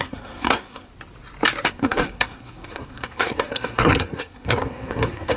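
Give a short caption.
Clear plastic action-figure packaging being handled while twist ties are worked off. The plastic crinkles irregularly, with sharp clicks and crackles at uneven intervals.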